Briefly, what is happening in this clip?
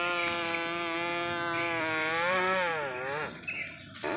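A person's voice imitating a truck engine as a toy truck is pulled along.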